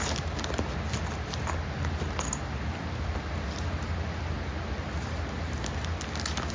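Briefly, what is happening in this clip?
Plastic candy bag crinkling in short irregular bursts as a cat noses and roots into it, over a steady low hum.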